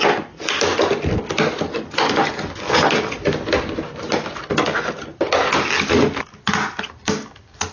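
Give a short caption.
Doll packaging being opened by hand: cardboard box and clear plastic tray and blister insert handled and pulled apart, giving irregular crackles, clicks and rustles with short pauses.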